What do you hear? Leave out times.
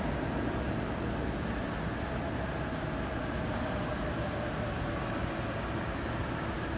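Seoul Line 8 subway train standing in an underground station, with a steady low rumble and hum from the train.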